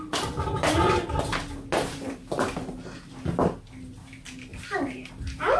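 A young child's voice in short, scattered babbles and vocal sounds, one of them rising in pitch near the end, over a steady low hum.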